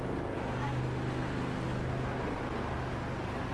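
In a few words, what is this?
traffic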